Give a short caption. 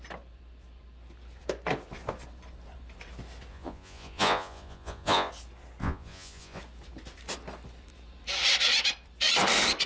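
Carpentry work on a wooden newel post: scattered knocks and clicks.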